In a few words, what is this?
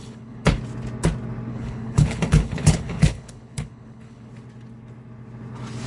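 vegetable chopper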